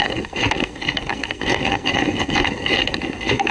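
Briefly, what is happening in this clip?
Footsteps of a walker and a dog through dry fallen leaves.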